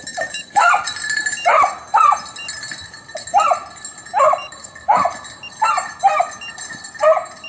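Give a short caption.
Scent hounds baying on a hare's trail.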